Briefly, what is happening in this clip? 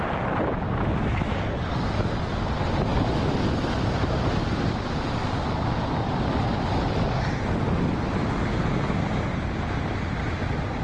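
Steady wind rush on a hood-mounted action camera's microphone, mixed with road and tyre noise from a car driving along.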